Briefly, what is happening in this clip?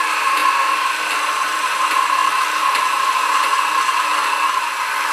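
KitchenAid Artisan stand mixer running steadily on its lowest (stir) speed, its flat beater mixing raw fish chunks into paste: an even motor whine. A sharp click comes just before the motor starts, and a few clicks follow after it stops.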